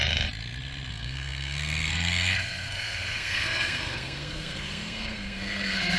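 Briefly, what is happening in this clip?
Engines of off-road race buggies revving up and easing off over and over, with the pitch rising and falling and growing loud several times.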